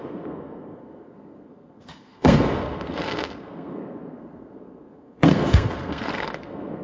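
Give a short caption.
Aerial firework shells bursting.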